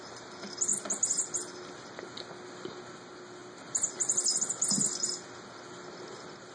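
A small cat toy hanging from a cat tree rattling and jingling in two bursts, about half a second in and again around three and a half seconds in, as a kitten bats at it, with a few soft knocks against the post.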